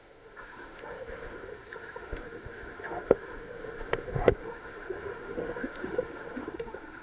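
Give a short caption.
Muffled underwater sound picked up by a camera just below the surface: water gurgling and sloshing, with scattered knocks and clicks.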